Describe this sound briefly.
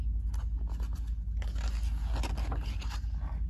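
Pages of a picture book being turned by hand: paper sliding and rustling.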